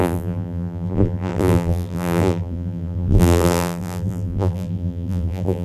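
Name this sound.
handling noise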